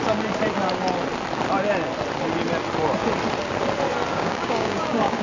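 Heavy rain falling on wet pavement, a steady hiss, with voices talking in the background.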